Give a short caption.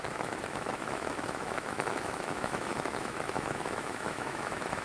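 Heavy rain falling steadily, a dense even hiss of countless drops.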